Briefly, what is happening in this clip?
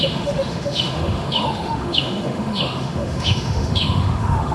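Birds chirping.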